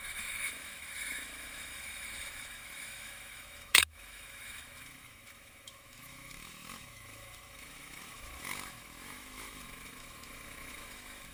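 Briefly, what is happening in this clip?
Off-road motorcycle engine running as the bike rides along a dirt track.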